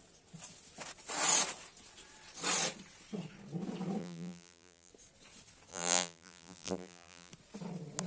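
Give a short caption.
Cats giving short, breathy hisses and low, longer growling sounds in separate bursts.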